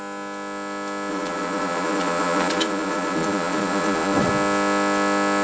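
A steady droning tone with many overtones, growing slowly louder, with a few light knocks of the compression gauge being handled.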